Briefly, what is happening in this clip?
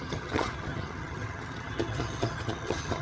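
Sharp clicks and light rustling of a small cardboard parcel being handled and opened by hand.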